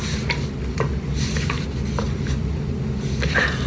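Light handling noise from a half-gallon plastic HydroJug water jug in its fabric sleeve being moved about: faint rustles and a few small clicks over a low steady hum.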